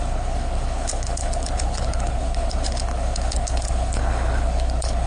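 Small, sharp metal clicks and taps as a watch crown and stem are fiddled back into the movement, in an irregular scatter with one sharper click about four and a half seconds in, over a steady hum.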